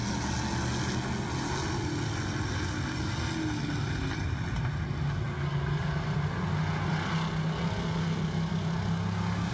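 Engines of a pack of figure-eight stock cars running at racing speed around the track, a loud, steady engine noise throughout.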